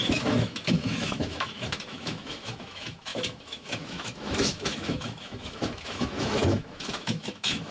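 Metal poker scraping and knocking inside a brick stove's flue, loosening soot and debris during a soot clean-out: irregular knocks and scrapes, with a few sharper hits.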